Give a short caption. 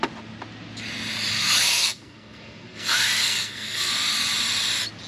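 Aerosol brake parts cleaner hissing out in four spray bursts into the slide-pin bores of a brake caliper bracket, flushing out old grease and crud.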